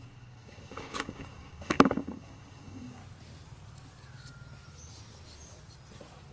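Small kitchen knife paring the skin off a cucumber held in the hand: two short scraping cuts about a half and one and a half seconds in, the second louder, then only faint background.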